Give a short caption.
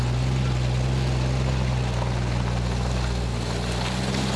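Engine of an old SUV running on wood gas made by a trailer-mounted wood-chip gasifier, as the vehicle pulls away and drives past.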